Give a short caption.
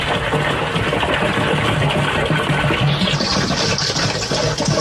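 Fruit punch pouring from an upturned plastic bottle into a plastic drink dispenser, glugging unevenly as air gets into the bottle.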